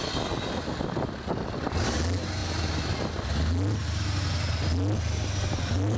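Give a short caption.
Scania R500 Topline's V8 diesel running.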